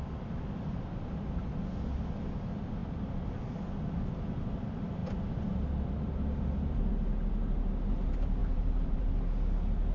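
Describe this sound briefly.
Scania S460 truck's 13-litre straight-six diesel running under way, heard from inside the cab together with steady road and tyre noise.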